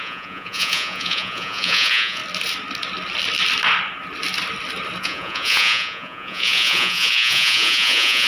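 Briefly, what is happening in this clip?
Plastic packing, bubble wrap and a clear plastic bag, crinkling and rustling as a bottle is unwrapped by hand. It comes in irregular bursts with a few sharp crackles.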